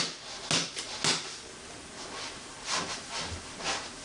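Three sharp slaps on a lace-up boxing glove, about half a second apart, followed by faint rustling as the glove is handled.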